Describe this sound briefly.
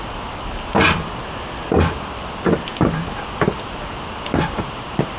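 Footsteps of rubber boots on the wooden threshold, log steps and planks of a log house: about eight separate wooden knocks at an uneven pace.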